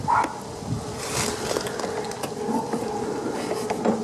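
A couple of sharp clicks and knocks from handling the mower's recoil starter and its pull rope, over a faint steady hum.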